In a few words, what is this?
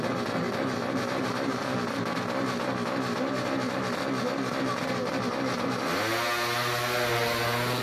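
motorcycle engine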